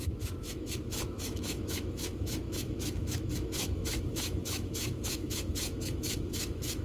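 Rapid, evenly spaced clicking, about five or six clicks a second, over a low steady hum.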